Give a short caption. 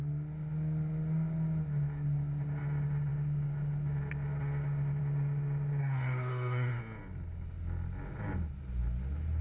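Yamaha WaveRunner engine running at speed.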